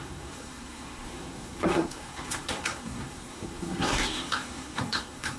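Scattered clicks and knocks of handling as a small powered speaker is plugged in and set in place, followed by a few quick keystrokes on the Commodore PET 2001's keyboard near the end.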